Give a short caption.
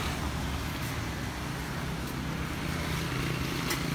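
Street traffic: a motor vehicle engine running steadily close by.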